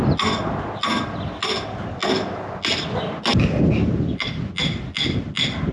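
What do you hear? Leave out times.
Hammer driving a steel masonry stake into the ground to hold a concrete form board.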